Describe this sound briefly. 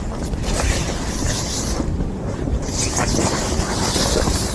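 Wet city street noise in the rain.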